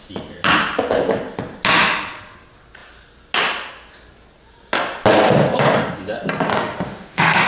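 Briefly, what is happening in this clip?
A hockey puck bounced and batted on the blade of a hockey stick: clusters of sharp taps, several in quick succession, with short pauses between tries. Each tap rings out in a large, hard-floored room.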